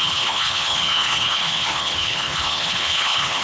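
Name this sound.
angle grinder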